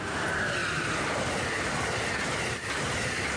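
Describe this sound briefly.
Amtrak passenger train passing close by at speed.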